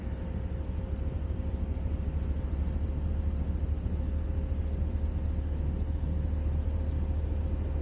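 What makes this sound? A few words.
service truck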